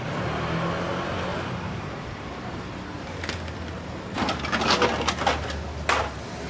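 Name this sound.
vehicle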